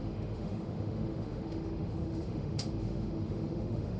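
Steady low hum of refrigerated supermarket display cases, with a single brief click about three seconds in.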